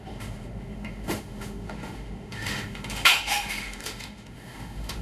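Plastic toy building blocks clicking and clattering as they are handled and set down, with a few sharp knocks, the loudest a little past halfway.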